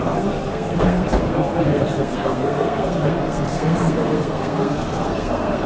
St. Gallen (CH), theatre canteen, soccer game
european soccer championship: germany vs. poland. recorded june 7, 2008. - project: "hasenbrot - a private sound diary"